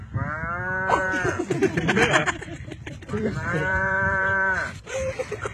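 A man imitating a cow mooing with his voice: two long moos, each rising and then falling in pitch, as of a tethered cow calling for its mother.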